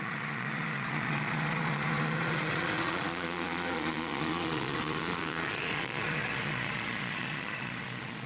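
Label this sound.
truck engine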